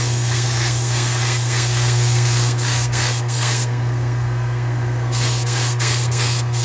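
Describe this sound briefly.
Airbrush spraying paint with a steady hiss, over a steady low hum.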